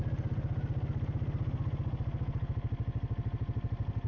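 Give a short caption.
ATV engine running steadily as it rides slowly along a dirt track.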